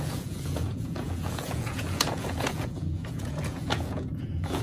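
Hands turning and repositioning a sheet of embroidery stabilizer in its hoop. Soft rustling and scattered light taps and clicks come over a steady low hum.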